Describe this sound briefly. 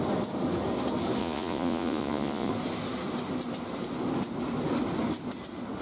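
Diesel-locomotive-hauled passenger train rolling slowly past on the adjacent track, its coaches running by close at hand with the wheels clicking over the rail joints.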